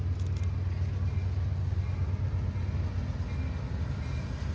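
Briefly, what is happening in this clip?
A train running past.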